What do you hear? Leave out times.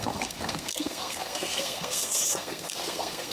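People eating pork backbone stew: slurping broth and chewing, with scattered clicks of spoons and chopsticks against stainless steel bowls.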